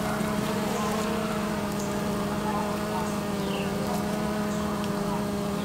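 Honeybee colony humming steadily in the hive, one even drone at a fixed pitch. A faint bird chirp about halfway through.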